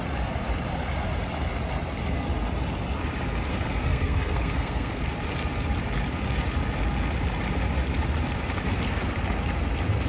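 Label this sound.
traffic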